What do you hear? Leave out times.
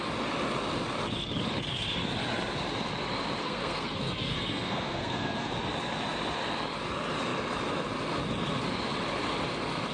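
Handheld kitchen blowtorch running with a steady hiss, caramelising the sugar on a creme brulee topping.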